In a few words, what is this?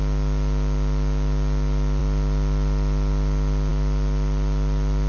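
mains hum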